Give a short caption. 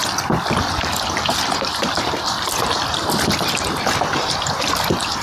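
Small choppy waves lapping against the shore, making a steady wash with many irregular light splashes and slaps.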